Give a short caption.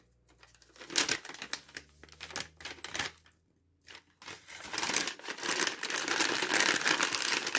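Crinkling and rustling of MRE plastic packaging being handled, in bursts with short pauses, as the ration pouches are fitted into the flameless ration heater bag.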